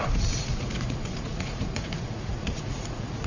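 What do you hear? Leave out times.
Stirring stick clicking and scraping against a plastic yogurt pot while stirring thick, lumpy acrylic paint thinned with pouring medium and water.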